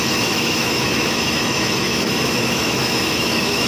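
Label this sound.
machinery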